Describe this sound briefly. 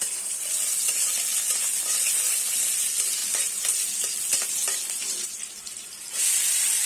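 Shredded vegetables and green chillies sizzling in hot oil in a wok, stirred with a metal spatula.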